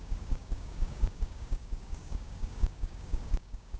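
Low, uneven throbbing rumble with a few faint ticks.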